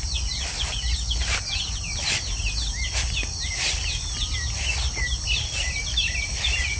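Small birds chirping in many short, quick, mostly falling notes throughout, over a steady high trill of insects.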